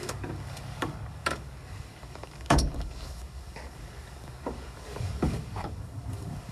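Handling clicks and knocks inside a vehicle's cab as a handheld camera is moved around the seats and door, with one louder thump about two and a half seconds in, over a low steady rumble.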